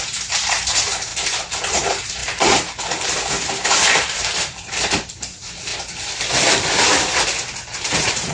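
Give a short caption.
Rustling of a clear plastic sleeve and a rolled diamond-painting canvas being handled and pulled apart.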